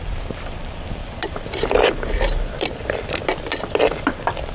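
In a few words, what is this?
spoon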